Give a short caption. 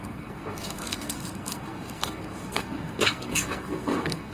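Close-up eating sounds: fingers mixing rice and chicken on a steel plate and a mouth chewing, a run of small wet clicks and smacks.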